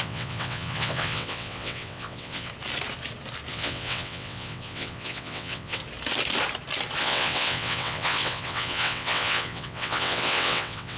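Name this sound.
aluminium foil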